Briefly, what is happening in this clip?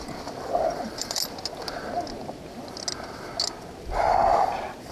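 Aluminium carabiners clinking against steel bolt hangers and against each other as a climber clips into a two-bolt anchor and sorts the rope, making many small, irregular metallic clicks.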